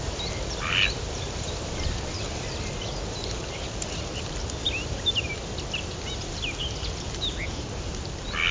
Lietzengraben, Berlin Buch, Deutschland - quiet field ambience in spring
having a rest at Lietzengraben, a half natural half man made ditch, little river, creek or brook, which is of high importance to the ecological condition in this area. Quiet field ambience with gentle wind in trees and dry weed.
(Tascam DR-100MKIII, DPA4060)